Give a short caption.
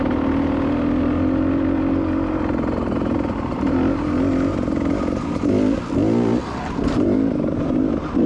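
Enduro dirt bike engine running hard under load, heard from the bike being ridden, its pitch rising and falling again and again as the throttle is worked and the gears change.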